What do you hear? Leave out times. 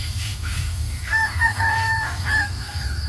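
Roosters crowing in the distance.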